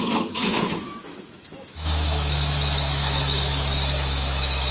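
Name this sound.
truck engine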